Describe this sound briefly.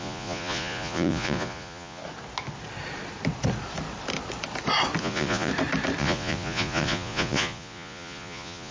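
Hard plastic clicks and knocks as a Stihl MS210 chainsaw's air filter is handled and pressed into place over the carburettor.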